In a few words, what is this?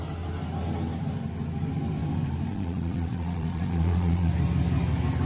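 truck engine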